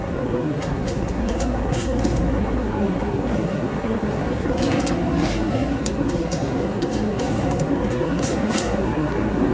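A steady mechanical drone with a constant hum under it. Faint, light metal clicks come now and then as the exhaust's flange and gasket are handled against the header flange.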